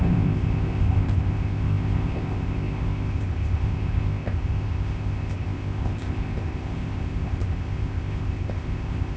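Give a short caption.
NS Intercity train running steadily along the track, heard from inside the driver's cab: an even low rumble of wheels and running gear on the rails, with a few faint ticks.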